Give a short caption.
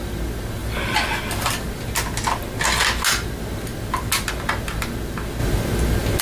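Plastic clicks and rattles of a Crosman C11 CO2 pistol and its magazine being handled.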